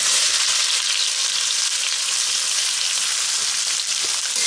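Chopped onions sizzling as they go into hot mustard oil in a kadhai on top of a crackled tempering; the sizzle jumps up about a third of half a second in and then holds steady.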